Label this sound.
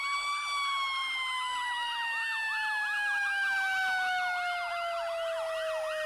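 siren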